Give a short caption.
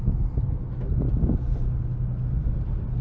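Fishing boat's engine running with a steady low drone, with a few faint knocks on the deck.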